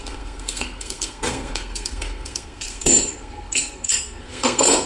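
Bicycle chain and steel pliers clicking and clinking as a stiff, freshly riveted chain link is twisted side to side and up and down to loosen it. There is one sharp metallic click about halfway through, the loudest, and a few more near the end.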